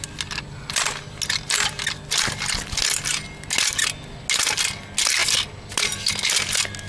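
A kick scooter's wheel slammed down again and again onto a camera battery on asphalt: a rapid, irregular series of sharp cracks, about two a second, as the battery casing is crushed flat.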